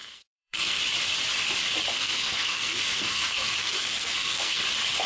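Chicken pieces sizzling in hot ghee in a pan, a steady frying hiss with faint small crackles. The sound drops out to silence for a moment just under half a second in, then carries on unchanged.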